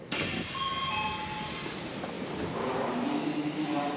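Odakyu electric commuter train standing at a station platform, heard from inside the car: steady running and station noise, with a short falling two-note tone about a second in.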